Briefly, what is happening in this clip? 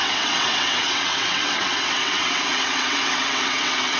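Kubota M6040SU tractor's diesel engine running steadily, with a few brief knocks.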